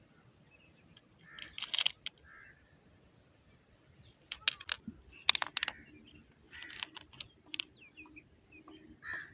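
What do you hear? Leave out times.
Rounded river pebbles clicking and clacking against one another as a hand moves through them and picks one up, in several short clusters of sharp knocks.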